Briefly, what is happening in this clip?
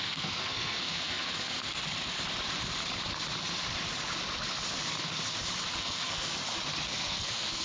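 Miniature railway locomotive hauling a ride-on train along the track, a steady running noise with no break.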